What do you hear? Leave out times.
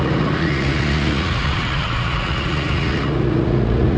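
Vortech-supercharged 2019 Ford Mustang GT's 5.0 V8 with long-tube headers accelerating through the gears: the engine note rises in pitch several times, broken by shifts. A high, steady supercharger whine comes through over the engine in the later part.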